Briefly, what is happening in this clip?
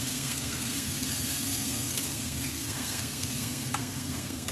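Fried rice sizzling in fat on a flat teppanyaki griddle, with metal spatulas scraping and tapping against the hot plate as the rice is spread and gathered, giving a steady hiss broken by frequent short clicks.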